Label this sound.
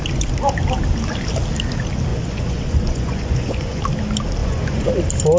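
voices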